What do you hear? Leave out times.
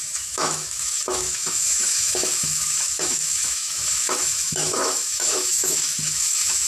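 Sliced onions frying in hot oil in an aluminium kadai, sizzling while a metal spatula stirs them, with repeated scrapes and clicks of the spatula against the pan.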